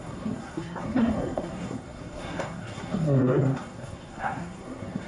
very busy restaurant on Sunday morning. hectic manager wrestling his way through the hungry crowd with the plates, apologizing for not making enough of coffee.
Berlin, Germany, December 2012